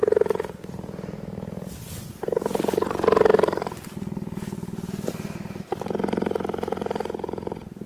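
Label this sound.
animal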